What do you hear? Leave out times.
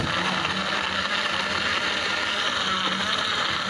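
Electric kitchen blender running at a steady pitch, coarsely grinding shallots, garlic, curly red chillies and tomato with water into a chilli paste.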